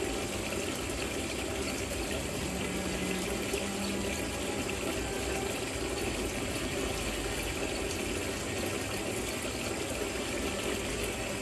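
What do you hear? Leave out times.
Artificial rock waterfall fountain trickling and splashing steadily.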